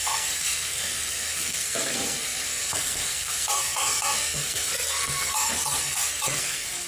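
A metal ladle stirring macaroni salad in a stainless steel pot, over a steady hiss, with several sharp clinks of the ladle against the pot, most of them clustered about three and a half and five and a half seconds in.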